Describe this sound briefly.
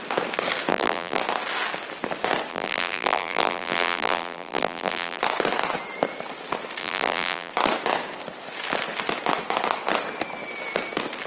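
Fireworks and firecrackers going off nonstop: dense, overlapping bangs and crackles, with a few short whistles among them.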